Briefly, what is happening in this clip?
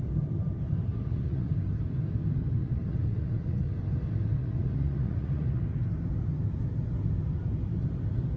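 Cabin noise of a Boeing 777-300ER on final approach to landing: a steady low rumble of engine and airflow noise heard from a window seat over the wing.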